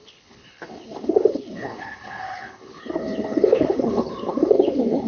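Domestic pigeons cooing in two loud spells, a short one about half a second in and a longer one from just past the middle that cuts off near the end. Under them runs the faint, evenly repeated high chirping of small birds.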